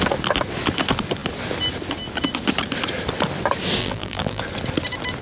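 Metal-detecting spade digging into dry sandy soil: irregular crunches and scrapes of the blade cutting and levering out earth, with a longer scrape about four seconds in.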